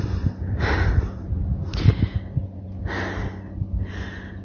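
A person breathing heavily close to the microphone, four loud breaths about a second apart, out of breath after running up 450 steps. A low rumble lies underneath.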